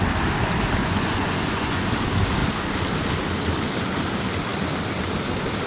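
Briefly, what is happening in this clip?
Shallow stream pouring over a low rock ledge in a small cascade: a steady rush of water.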